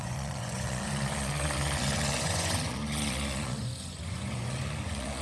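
Demolition derby cars' engines running and revving, the pitch rising and falling as the drivers accelerate and back off around the arena.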